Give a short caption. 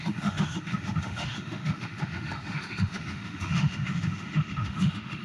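A steam locomotive working a passenger train, heard from a distance: a run of low, uneven exhaust beats over the rumble of the coaches on the rails.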